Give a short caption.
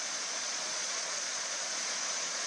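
Waterfall: a steady rush of falling water.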